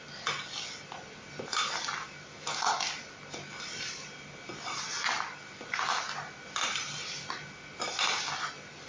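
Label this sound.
spoon stirring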